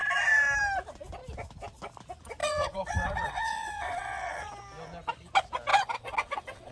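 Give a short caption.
Roosters crowing.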